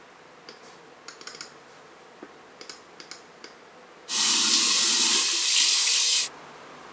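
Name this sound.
water tap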